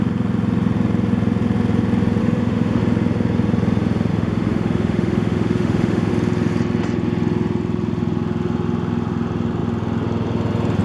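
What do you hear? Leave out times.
MTD lawn tractor engine running steadily.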